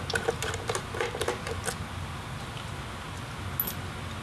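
Small clicks of a Phillips screwdriver turning out the metal display hinge screws of an Alienware M17 laptop, several in the first two seconds, with one short bright click near the end.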